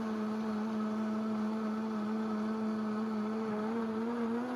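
Countertop blender motor running at full speed, blending ice into a thick protein shake: a loud, steady whine whose pitch creeps up slightly near the end.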